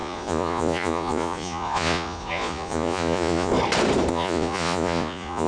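A dense, irregular run of thumps and taps as objects are handled, knocked and dropped on a stage floor.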